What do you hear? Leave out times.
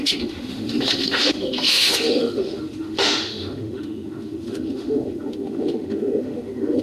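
Pigeons or doves cooing on and on in a steady low murmur.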